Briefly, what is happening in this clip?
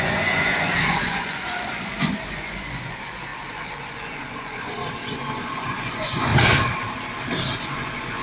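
Garbage truck working curbside carts in the rain: its diesel engine runs steadily under a series of sharp knocks.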